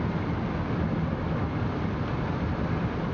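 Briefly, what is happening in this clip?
Gleaner S98 combine harvesting corn, its engine and threshing machinery running steadily at close range, a faint steady whine over a broad rushing noise.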